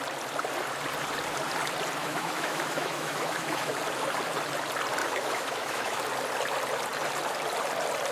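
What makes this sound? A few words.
water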